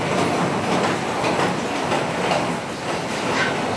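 Steady room noise of an audience in a hall: a low murmur and rustling, with a few faint knocks.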